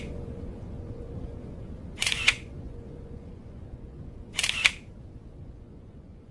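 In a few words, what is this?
camera shutter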